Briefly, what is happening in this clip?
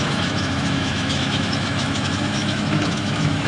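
Diesel engines of a Cat 330D L excavator and a Cat bulldozer running steadily while the excavator digs, with a few sharp metallic knocks.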